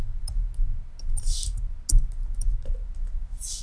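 Sparse, sharp clicks of a computer keyboard and mouse as a new row is typed into a table, over a steady low electrical hum. There are two short soft hisses, one in the middle and one near the end.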